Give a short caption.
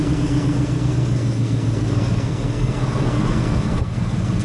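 Diesel locomotive engine running steadily.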